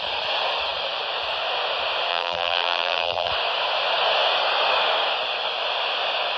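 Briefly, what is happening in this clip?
Steady static hiss from a Midland weather radio tuned to the 162.550 MHz NOAA Weather Radio channel.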